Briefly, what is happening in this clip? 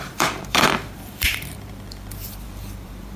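A metal fork clinking and scraping against a ceramic plate.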